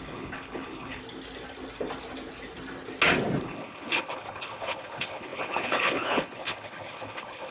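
Gas stove burner lit: one sudden loud whoomp of igniting gas a little over three seconds in, dying away within about half a second. A shorter, softer noisy sound follows a few seconds later, and there is a brief click near the end.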